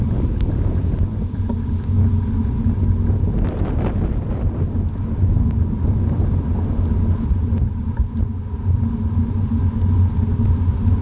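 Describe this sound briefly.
Steady low rumble of a bicycle rolling on a wet road, with wind buffeting the microphone and the tyres on wet pavement.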